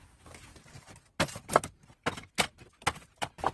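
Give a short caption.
Pieces of scrap wood knocking and clattering as they are picked by hand from a pile.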